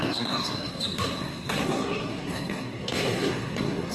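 Badminton doubles rally: sharp racket strikes on the shuttlecock and footfalls on the court, with short high-pitched sneaker squeaks on the court floor.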